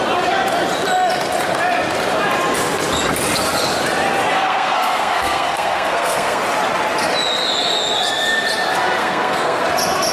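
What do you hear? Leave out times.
Fencing hall sound: a steady hubbub of many voices echoing in a large hall, with scattered thuds and sharp knocks from the fencers' footwork on the piste.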